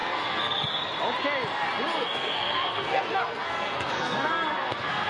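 Volleyball rally: sneakers squeaking repeatedly on the court surface and the ball being struck, over a constant, echoing din of voices filling a large hall.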